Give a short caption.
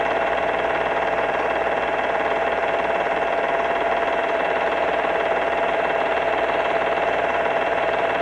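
Steady hiss with a constant high whine running underneath, unchanging throughout.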